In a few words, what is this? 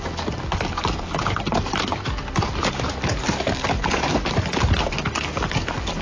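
mule hooves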